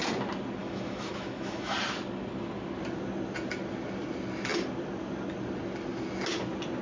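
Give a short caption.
Woodworking on a wooden rifle stock.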